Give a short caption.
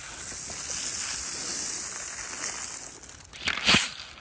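Shelled corn pouring from a bucket and scattering over dry leaf litter.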